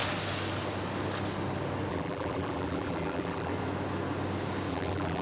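Caterpillar demolition excavator with hydraulic shears running steadily: a constant low engine hum under an even rush of noise.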